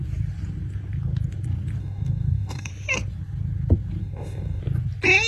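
Bengal cats purring steadily, with a short high mew about two and a half seconds in and a louder meow that rises and falls near the end.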